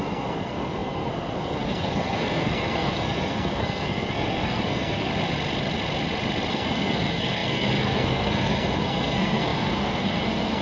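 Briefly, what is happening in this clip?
KTM 1290 Super Adventure's V-twin engine running steadily under way.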